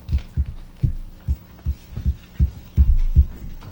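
Irregular soft low thumps, a few a second, with a faint steady hum underneath: handling noise of papers and hands knocking on a table near a microphone.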